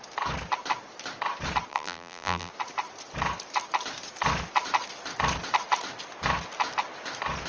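Horse hooves clip-clopping at a walk, an even run of hoofbeats with a heavier thud about once a second.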